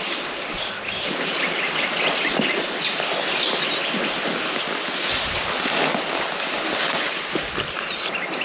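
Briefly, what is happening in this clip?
Bush ambience: many small birds chirping and calling over a steady background hiss.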